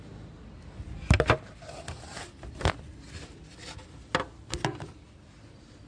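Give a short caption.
Plastic side panel of a Bajaj Pulsar 150 being handled and pressed into place over its new rubber grommets: scattered clicks and knocks of plastic.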